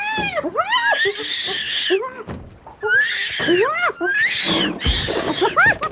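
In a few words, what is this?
animals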